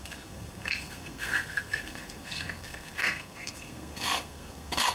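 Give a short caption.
Hand scraping on a freshly hole-sawn carbon fiber disc.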